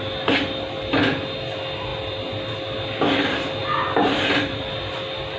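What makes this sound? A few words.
spatula stirring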